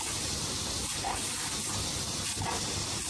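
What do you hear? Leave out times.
Garden hose spraying a steady hissing jet of water.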